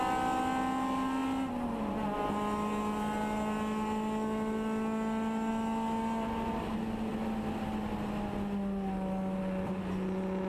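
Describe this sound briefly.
Race car's engine heard from inside the caged, stripped cabin under race driving.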